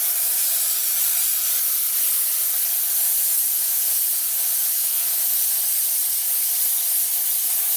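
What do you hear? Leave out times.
Plasma torch cutting through thick-walled square steel tubing: a loud, steady hiss of compressed air and arc.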